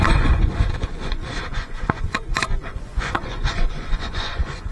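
Close handling noise: rustling and scraping against the microphone, with a thump at the start and a few sharp clicks and taps in the middle.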